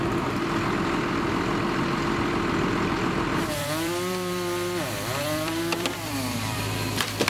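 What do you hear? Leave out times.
Gas chainsaw cutting maple limbs.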